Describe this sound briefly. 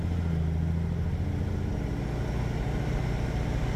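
Heavy truck engine running steadily, heard inside the cab while driving.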